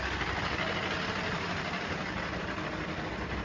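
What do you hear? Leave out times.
Heavy-haulage MAN truck pulling a loaded multi-axle lowboy trailer, its diesel engine and tyres growing louder as it approaches and passes close by.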